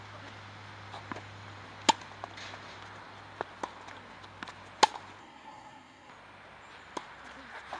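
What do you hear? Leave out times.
Tennis rally on a hard court: sharp pops of racquets striking the ball and the ball bouncing.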